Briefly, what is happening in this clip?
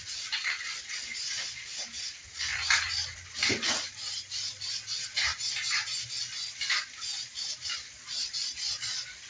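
Aerosol can of primer spraying.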